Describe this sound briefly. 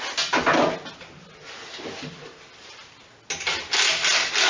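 Metal parts and hand tools of a hydraulic strut spring compressor clinking and rattling in bursts as it is assembled, with a few quick dense runs of rattling.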